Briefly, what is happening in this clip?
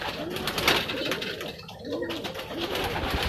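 Racing pigeon cooing.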